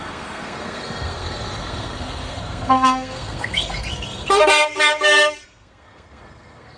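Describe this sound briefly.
Truck air horns sounding as lorries drive past.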